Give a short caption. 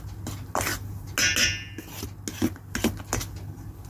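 A metal spoon stirring thick cake batter in a large stainless steel bowl.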